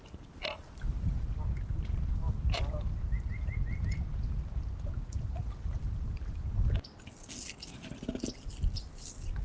Trail, Ouabache State Park, Bluffton, IN, USA - Birds on Trail 3, Ouabache State Park (sound recording by Izzy Irelan and Grant Reasoner)
Audio recorded by Izzy Irelan and Grant Reasoner. Birds on Trail 3 in Ouabache State Park, Bluffton, IN. Recorded at an Arts in the Parks Soundscape workshop at Ouabache State Park, Bluffton, IN. Sponsored by the Indiana Arts Commission and the Indiana Department of Natural Resources.